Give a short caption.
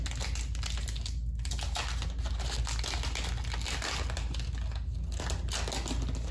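Plastic booster-pack wrapper crinkling and tearing as a trading-card pack is opened and handled.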